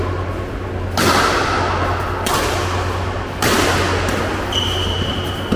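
Badminton rally: a racket strikes the shuttlecock four times, about a second apart, each hit a sharp crack that rings in the hall, over a steady low hum.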